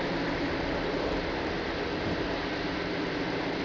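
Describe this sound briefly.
Steady running noise of a passenger train at speed, heard from inside its last carriage.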